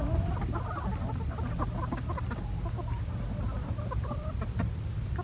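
A flock of chickens clucking faintly while they feed, many short overlapping clucks over a low rumble.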